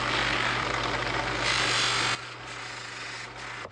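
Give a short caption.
Drill press running with a buffing wheel in its chuck, with a steady motor hum, as a wooden knife handle and blade are held against the spinning wheel to polish them.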